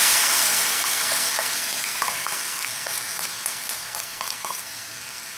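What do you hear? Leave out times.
Soy sauce and sugar syrup poured onto the bare side of a very hot stainless steel pan.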